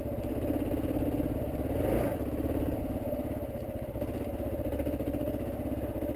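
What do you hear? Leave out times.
Dual-sport motorcycle engine running steadily at low trail speed, picked up close by the bike's mounted camera.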